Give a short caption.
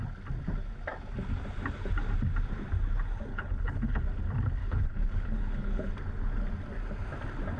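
Wind buffeting the microphone and water rushing and slapping along the hull of a racing sailboat heeled under sail in choppy water. Short knocks and splashes are scattered throughout.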